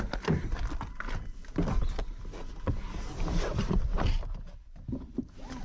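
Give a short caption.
Getting into a Ford Ranger Raptor pickup: the driver's door opening, clothing and seat rustling as the driver climbs in, and a string of knocks and clicks.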